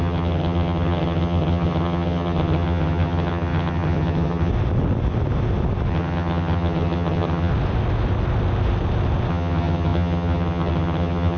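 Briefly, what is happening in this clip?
Weight-shift microlight trike in cruise flight: its pusher engine and propeller run steadily under a constant rush of wind over the wing-mounted camera's microphone.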